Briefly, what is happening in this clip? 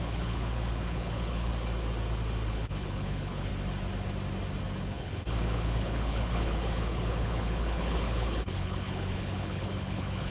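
Steady cockpit drone of a single-engine light aircraft's piston engine and propeller in flight.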